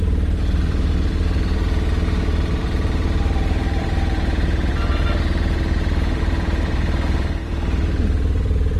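Diesel vehicle's engine idling steadily, heard from inside the cab.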